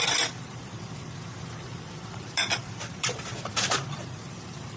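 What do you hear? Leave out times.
Cooking utensil clinking and scraping against a frying pan.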